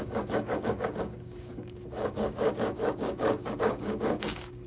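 Peeled wax crayon rubbed on its side in quick back-and-forth strokes across paper laid over a plastic texture plate, scratching over the raised texture as it makes a crayon rubbing. There is a brief pause about one and a half seconds in, and the strokes stop near the end.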